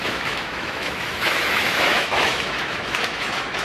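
Plastic wrapping around a roll of electric poultry netting rustling and crinkling as the roll is pulled out of its box and handled, loudest for about a second in the middle.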